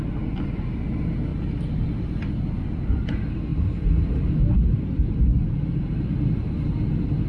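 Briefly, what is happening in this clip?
Steady low rumble of an airliner cabin during its descent to land: engine and airflow noise carried through the fuselage.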